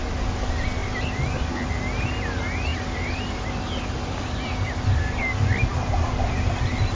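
Small birds chirping repeatedly, over a low rumble of wind on the microphone and a faint steady hum.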